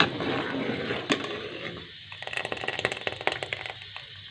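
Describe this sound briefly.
Metal ladle stirring and scraping thick kheer against the side and bottom of a metal cooking pot, a ragged scraping with many small clicks and two brief pauses.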